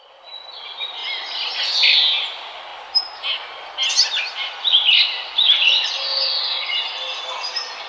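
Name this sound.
birds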